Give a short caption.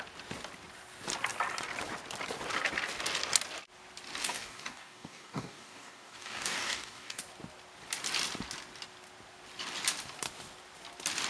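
Footsteps crunching through dry leaf litter and piled brush, with branches rustling and snapping as they are stepped on and moved, in several uneven spells.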